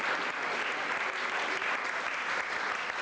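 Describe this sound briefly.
Audience applauding steadily, a dense continuous clapping that holds at one level throughout.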